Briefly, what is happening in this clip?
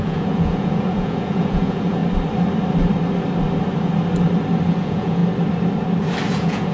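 Power XL air fryer running.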